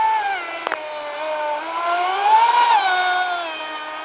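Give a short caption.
Electric RC powerboat (MHZ Lizard) with a KB 45-77 brushless motor on a 6S pack, running at speed: a high motor whine that rises and falls in pitch with throttle and turns.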